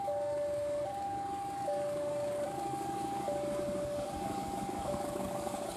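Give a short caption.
A level-crossing warning alarm repeats an alternating two-tone signal.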